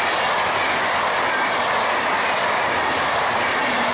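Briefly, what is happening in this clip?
Two SBB passenger trains passing.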